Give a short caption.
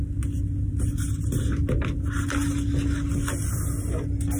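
Sheet of paper being folded and creased by hand: faint rustling with a few short crinkles, over a steady low hum.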